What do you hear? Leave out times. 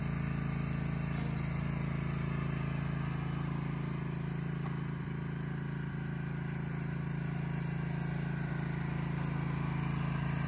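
Simplicity Broadmoor riding lawn mower's engine running steadily as the mower is driven.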